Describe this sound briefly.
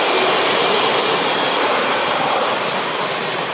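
Steady rushing noise that slowly fades away.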